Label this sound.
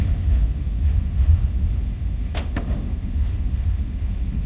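door latch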